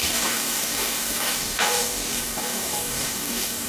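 Chopped tomatoes and onions sizzling in a stainless steel frying pan while a spatula stirs them, with a single sharp tap a little under two seconds in.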